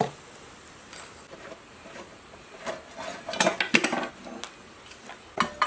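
Metal clinks and clatters of hand tools and small generator parts being handled: a few sharp knocks at the start, a busier cluster of clinks around the middle, and more near the end.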